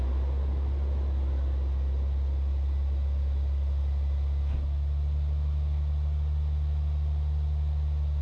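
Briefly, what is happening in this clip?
Nissan 300ZX Twin Turbo's 3.0-litre twin-turbo V6 idling steadily just after starting, warming up with a freshly installed aluminum radiator.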